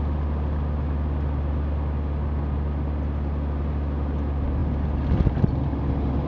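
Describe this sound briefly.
Mazda Roadster's four-cylinder engine running steadily under road and tyre noise while cruising, with a few brief knocks from bumps in the road surface.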